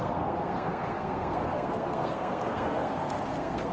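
Steady roar of traffic on the road, vehicle tyres on the road surface, holding at an even level throughout.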